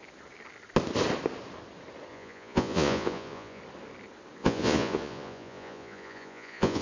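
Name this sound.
firework cake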